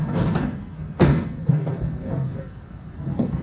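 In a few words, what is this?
truck cab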